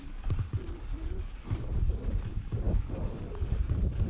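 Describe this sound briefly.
Wind rumbling on the microphone of a camera on a moving mountain bike, with the tyres rolling over loose gravel and a few sharp knocks from the bike.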